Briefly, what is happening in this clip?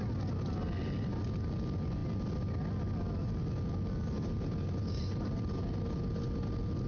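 Steady cabin noise inside an Airbus A319-111 in flight: its CFM56 turbofans and the airflow over the fuselage make a constant low rumble, with a few steady whining tones above it.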